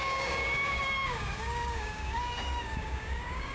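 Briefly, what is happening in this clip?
Traxxas Spartan's 6S brushless motor and prop driving the RC deep-V boat at speed across the water.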